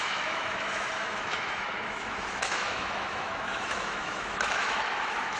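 Ice hockey play on a rink: skates scraping the ice under a steady hiss, broken by several sharp clacks of sticks and puck.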